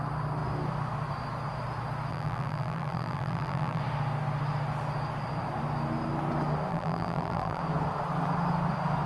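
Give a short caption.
Outdoor night ambience: a steady high insect trill, as of crickets, over a louder low mechanical hum that wavers slightly.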